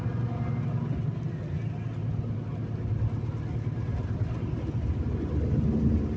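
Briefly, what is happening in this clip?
Semi-truck heard from inside the cab while cruising on the highway: a steady low engine and road rumble.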